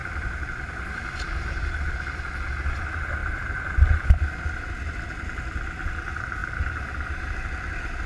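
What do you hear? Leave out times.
Snowmobile engines idling steadily.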